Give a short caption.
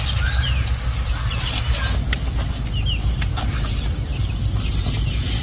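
Birds chirping outdoors: many short high chirps.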